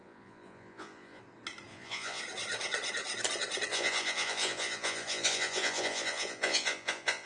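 A wire whisk beating thin cake batter fast in a bowl, starting about one and a half seconds in as dense rapid scraping strokes. In the last few seconds the strokes become separate sharp clicks of the whisk against the bowl.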